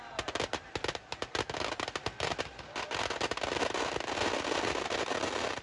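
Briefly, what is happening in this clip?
Firecrackers packed into a burning Ravan effigy going off in rapid, overlapping bangs.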